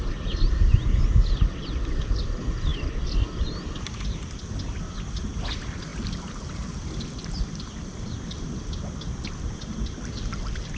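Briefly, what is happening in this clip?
Water trickling and sloshing.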